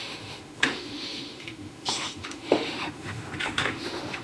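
Border collie nibbling and licking a treat from a hand: a few faint, short smacking and chewing sounds.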